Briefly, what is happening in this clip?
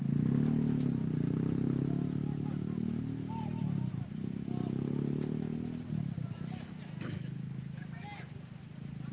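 A motor engine running nearby.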